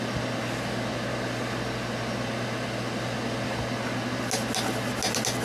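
Steady low background hum, then a quick run of about eight sharp, light clicks and taps in the last second and a half, from makeup tools being handled.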